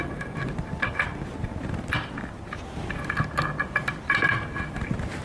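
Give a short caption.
Scattered metallic clicks and clinks from a small metal hand-held tile-breaking tool being set on a scored vitrified tile and its screw knob being turned.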